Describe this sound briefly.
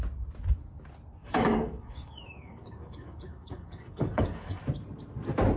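Wooden panels of a folding stove box being handled and set down on a pickup's bed floor: a series of sharp wooden knocks and clunks.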